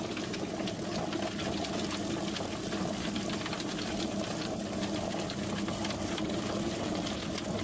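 Quail plucking machine running: its motor spins the rubber-fingered drum with a steady hum, while water sprays in from a hose and the quail tumble against the plucking fingers with a rapid, irregular clatter.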